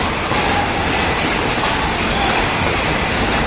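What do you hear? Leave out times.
Steady, continuous machinery din on a car-body assembly line, with welding and robots at work.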